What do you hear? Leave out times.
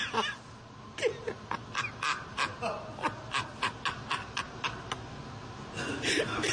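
A person laughing hard and without words, in breathless bursts.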